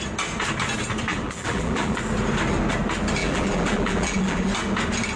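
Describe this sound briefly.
Stirrup bending machine running, with a dense, continuous metallic clatter and rattle.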